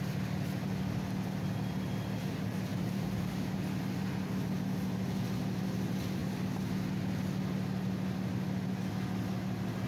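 A large vehicle engine idling steadily, a constant low hum that does not change.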